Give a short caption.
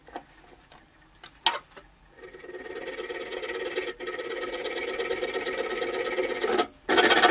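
Hand hacksaw cutting through an aluminum angle clamped in a bench vise, in runs of steady back-and-forth strokes.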